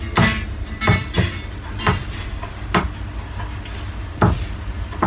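About seven sharp knocks at irregular intervals over a faint low hum.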